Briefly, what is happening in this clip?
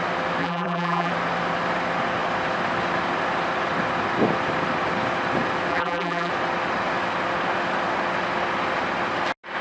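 Fire truck diesel engine running steadily: a loud, constant drone with a steady hum.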